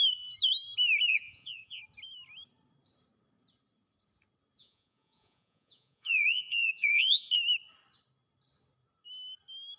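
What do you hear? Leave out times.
Oriental magpie-robin singing.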